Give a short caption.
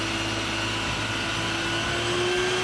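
An Isuzu water tanker truck's diesel engine running steadily while its roof-mounted water cannon sprays, with a constant rushing hiss of the jet over the engine.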